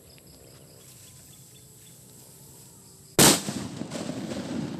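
A homemade Zamboanga firecracker goes off with a single loud bang about three and a half seconds in, followed by a rumbling tail that fades over a second or so.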